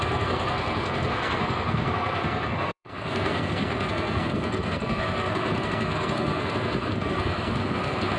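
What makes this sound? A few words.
boat engine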